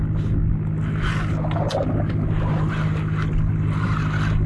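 Steady low hum of the panga's Suzuki 140 outboard idling, with a few sharp clicks from rod-and-reel handling, the loudest about two seconds in.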